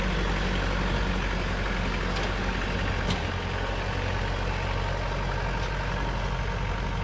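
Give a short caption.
Vehicle engine and road noise: a steady low engine drone as a pickup tows a flatbed trailer carrying a Kubota tractor.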